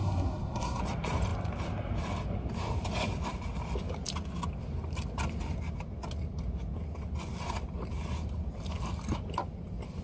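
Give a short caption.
A person chewing and biting into a chili dog, with light mouth sounds and scattered small clicks and scrapes from the takeout container.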